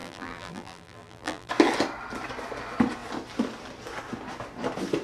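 A cardboard box being handled: scattered light knocks and rustles, a few at a time, none of them loud.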